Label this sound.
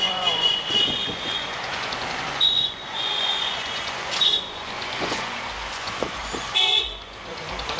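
vehicle horn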